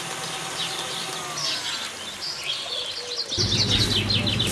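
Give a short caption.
Small birds chirping and twittering in the background throughout.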